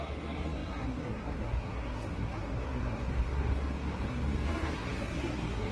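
Steady road traffic noise: a continuous low rumble of vehicle engines and tyres, with one engine droning more noticeably in the second half.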